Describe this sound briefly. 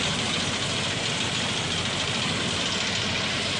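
Tractor engine running steadily under load, driving a front-mounted Al-Haseeb reaper binder that is cutting standing wheat. A steady high rushing noise lies over the engine throughout.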